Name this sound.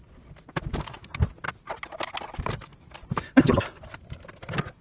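plastic housing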